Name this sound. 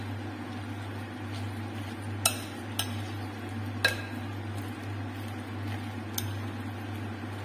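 mixing bowl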